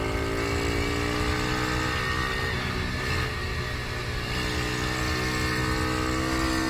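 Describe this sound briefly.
Ohvale mini GP motorcycle engine heard onboard under race use.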